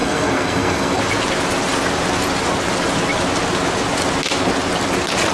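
Steady hiss of rain. A few sharp cracks break in about four seconds in and again near the end.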